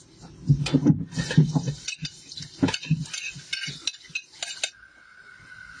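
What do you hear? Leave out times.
A metal spoon clinks and scrapes against a metal bowl as food is stirred, in quick irregular taps.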